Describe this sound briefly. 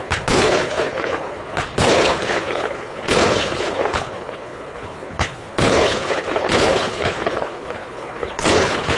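Rubro Fireworks 'Brocade Rain' firework battery firing shot after shot.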